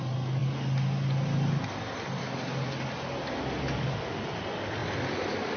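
A motor vehicle passing, its engine and road noise swelling about halfway through and fading near the end, with a few light clicks of spoons on plates.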